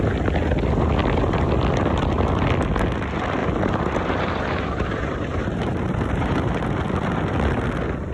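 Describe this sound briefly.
Wind buffeting the microphone from an open side-by-side off-road vehicle driving a dirt road, with its engine and tyre noise underneath.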